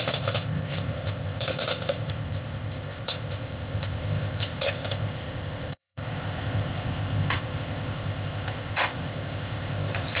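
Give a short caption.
Stir-fried dried anchovies shaken in a stainless-steel mesh strainer against a steel bowl.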